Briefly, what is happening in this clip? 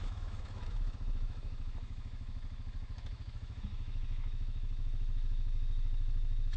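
ATV engine running as the quad travels over a dirt trail, heard from the rider's helmet; the engine note shifts up and down several times as the throttle is opened and eased off.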